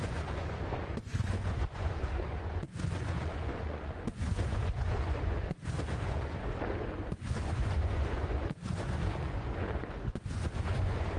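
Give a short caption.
Aerial firework shells bursting in a steady barrage, many sharp bangs in quick succession over a continuous low rumble.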